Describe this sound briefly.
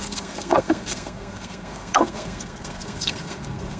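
Gloved hands kneading seasoned minced meat in a stainless steel bowl.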